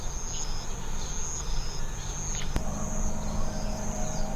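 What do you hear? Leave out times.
Outdoor summer ambience of insects singing.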